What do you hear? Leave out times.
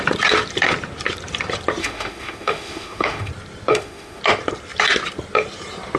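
A spatula scraping and tapping against a cooking pan as keema (mince) is stirred and fried with yogurt over low heat. The strokes are irregular.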